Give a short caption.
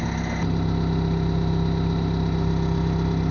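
New Holland C175 compact track loader's diesel engine idling steadily, with a thin high whine over the low running note.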